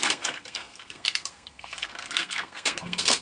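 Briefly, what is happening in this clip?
Pages of a Lighthouse stamp album being turned by hand.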